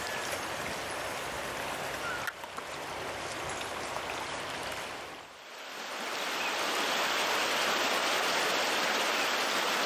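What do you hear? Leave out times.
Fast-flowing river water rushing in a steady hiss.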